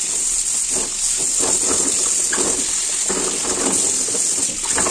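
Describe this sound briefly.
Kitchen tap running into a sink and into an aluminium pressure cooker.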